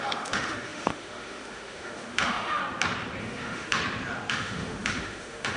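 A basketball bouncing on a hardwood gym floor about six times, starting a little over two seconds in and falling irregularly, each bounce echoing in the gym. The shooter is dribbling at the line before a free throw.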